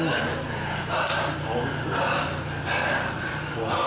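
Two ssireum wrestlers straining against each other in a clinch, breathing hard: heavy, gasping breaths come about once a second over a low steady hum.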